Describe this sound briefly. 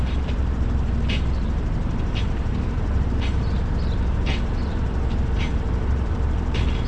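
City street traffic: a steady rumble of vehicles.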